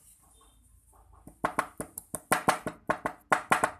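Rapid sharp taps of a small hammer striking a thin metal strip on the bench, about a dozen strikes starting about one and a half seconds in.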